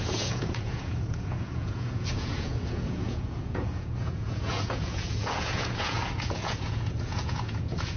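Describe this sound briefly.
Paper sheet being peeled off a vinyl paint stencil and crumpled by hand.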